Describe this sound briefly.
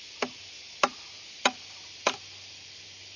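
Wooden mallet striking timber.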